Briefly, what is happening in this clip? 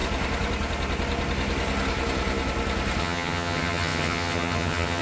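John Deere two-cylinder tractor engine running steadily under load, pulling a one-row forage chopper that is cutting corn and blowing it into the wagon, the chopper running along with it.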